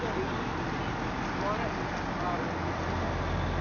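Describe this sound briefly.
A fire hose sprays water onto a burned-out van with a steady rushing hiss, over a running vehicle engine.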